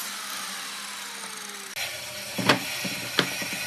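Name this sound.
miter saw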